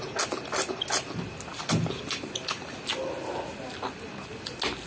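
Wet, close mouth sounds of a child eating rice and meat curry by hand: chewing and lip smacks heard as short, sharp clicks at an irregular pace, with a louder smack at the very start and another near the end.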